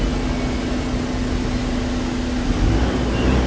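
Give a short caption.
Ashok Leyland AC sleeper bus running, heard from the driver's cabin as a steady hum.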